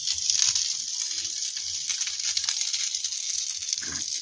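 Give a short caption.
Steady hiss of dumplings sizzling in a grill pan over a camp burner.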